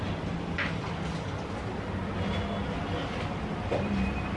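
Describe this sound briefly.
Household cleaning noises.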